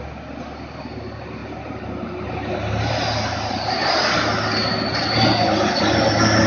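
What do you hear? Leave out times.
Heavily loaded Hino 500 Ranger six-wheel truck's diesel engine pulling uphill through a tight hairpin, growing louder as it draws near and passes.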